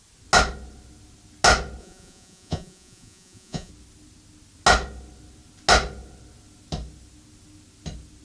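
Drumsticks striking a drum practice pad at about one stroke a second: two loud strokes followed by two soft ones, played twice through. This is the full-stroke, down-stroke, tap, up-stroke exercise.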